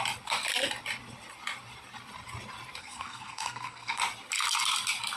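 Small plastic toy lockers clicking and clattering as they are handled and stacked: a few clicks about half a second in, a pause, then a quick run of clicks near the end.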